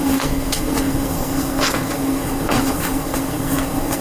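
Pokémon trading cards being handled and flipped through: sharp little clicks and taps at irregular intervals, over a steady low hum.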